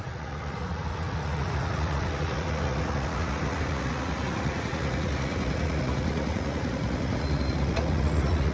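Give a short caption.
Heavy truck engine running with road and traffic noise as it hauls a multi-axle trailer loaded with a precast concrete bridge girder.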